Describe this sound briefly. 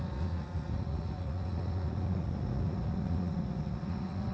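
Drone's electric motors and propellers humming steadily, heard from a camera mounted on the drone, the pitch wavering slightly as the motors adjust to hold position.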